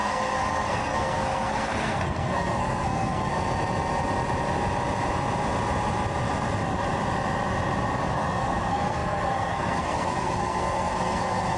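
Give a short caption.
Kawasaki Zephyr 750's air-cooled inline-four running at road speed, its engine note rising and falling through the bends.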